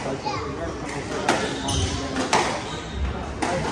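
Squash rally: a squash ball struck by rackets and hitting the court walls, sharp cracks roughly once a second from about a third of the way in, over spectators talking.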